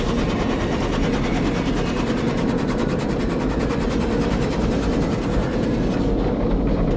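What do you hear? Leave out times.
An automatic car wash heard from inside the car: a steady rumble of water spray and rotating brushes working over the body and windows.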